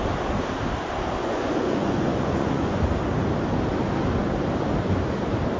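A waterfall swollen with snowmelt, running at high flow: a steady, dense rush of water.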